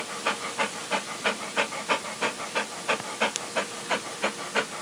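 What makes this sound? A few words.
dog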